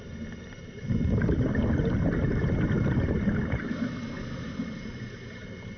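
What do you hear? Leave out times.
Scuba diver breathing through a regulator underwater: a short, quieter hissing inhale.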